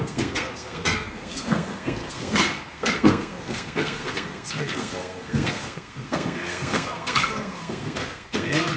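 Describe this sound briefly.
People talking, with a few short knocks.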